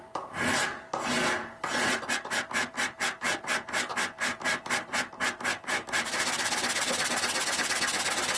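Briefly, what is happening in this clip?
Hand file rasping across the bevel of a small 52100 steel knife blade held in a vise.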